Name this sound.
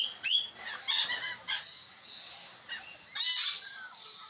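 cockatoo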